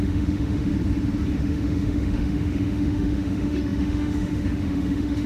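Inside the cabin of a Boeing 767-300ER while it taxis: a steady low rumble of the engines at idle and the rolling aircraft, with one constant droning tone over it.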